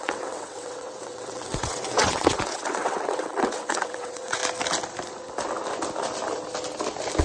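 Upright vacuum cleaner running over carpet. A steady motor tone sits under a dense crackle and rattle of confetti and small debris being sucked up, with a few low thumps as the head is pushed back and forth.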